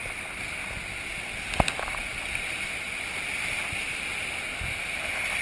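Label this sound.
surf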